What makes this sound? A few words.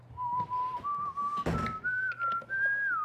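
whistling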